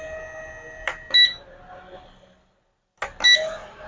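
Battery-operated portable camping fan's control panel beeping twice, about one and a half seconds in and near the end, as its button steps the fan up through its speed settings to level four, the highest. A faint steady motor hum sounds in the first second and fades out.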